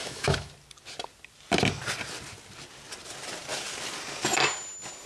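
A few separate clicks and knocks of small metal parts and tools being handled on a workbench. The last and loudest, near the end, is a metallic clink that rings briefly.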